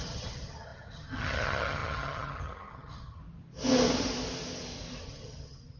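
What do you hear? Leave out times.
A woman breathing deeply and audibly while holding an exercise pose.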